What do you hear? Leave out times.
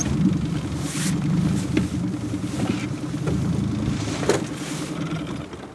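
Small outboard motor running at low speed, moving the boat, with a few light knocks.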